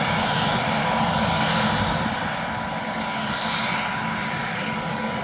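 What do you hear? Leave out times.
Saab 29 Tunnan's single turbojet running as the jet taxis.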